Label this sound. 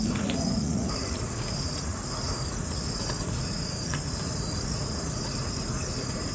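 insects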